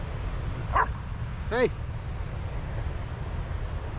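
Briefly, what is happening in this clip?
Shar Pei dog giving a few short, sharp barks.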